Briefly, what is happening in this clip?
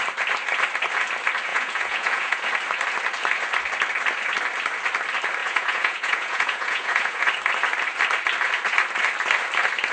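Audience applauding: many people clapping at once in a dense, even wash of claps.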